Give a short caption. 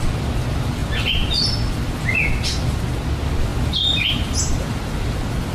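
Birds chirping in steady rain after a storm. Short, upward-sweeping chirps come in three clusters.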